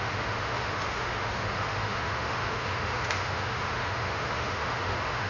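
Plastic deco mesh rustling as hands tuck curls into a wreath, with a few faint clicks, over a steady background hiss.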